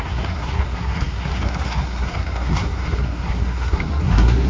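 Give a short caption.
Diesel engine of a JCB 3DX backhoe loader running, with a tractor engine alongside.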